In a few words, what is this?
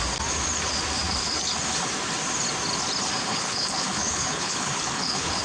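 insects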